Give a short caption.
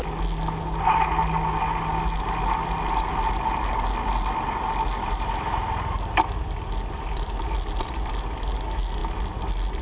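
City street traffic heard while riding a bike, with a constant low rumble of wind buffeting the microphone. A steady whine from passing motor traffic comes and goes, and there are a few sharp clicks.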